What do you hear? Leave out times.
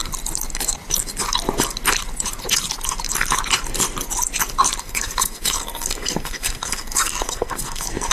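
A person chewing gummy candies with her mouth closed, close to the microphone.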